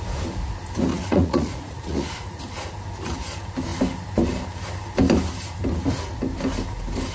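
Spatula stirring and scraping peanuts through dry, crystallised sugar in a pan: an uneven scraping rub in repeated strokes, loudest a little after a second in and again around five seconds in. The sugar syrup has dried to a grainy coating, a stage in candying peanuts.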